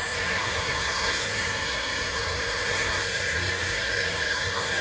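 Corded electric dog clippers running with a steady motor hum as they trim a poodle's curly coat around the ear.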